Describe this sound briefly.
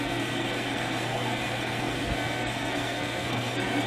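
Steady background hum and hiss.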